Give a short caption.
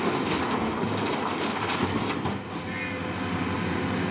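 Large hydraulic excavator running loud and steady under load, its diesel engine and hydraulics working as it swings and digs.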